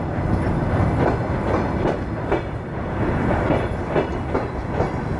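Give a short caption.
Passenger train coaches rolling past at speed, their wheels clattering over rail joints in a steady rumble with a quick, irregular run of knocks.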